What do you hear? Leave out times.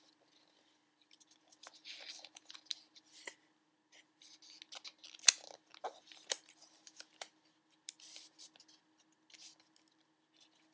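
A sheet of origami paper being folded and creased by hand: irregular crackles, rustles and scrapes as the folds are pressed flat, over a faint steady hum.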